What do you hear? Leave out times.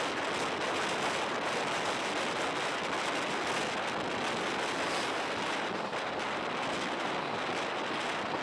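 Steady rush of wind on the microphone mixed with the running noise of wheels on rail, from a passenger coach travelling at high speed and heard at an open door.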